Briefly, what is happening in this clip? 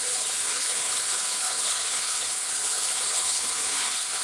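NSW AD60 class Garratt steam locomotive 6029 heard from a carriage behind it, a steady hiss of steam and rushing air.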